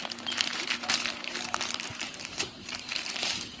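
Plastic wrappers of pantiliner packs crinkling and rustling as they are handled and shifted in a box, in a run of small irregular crackles.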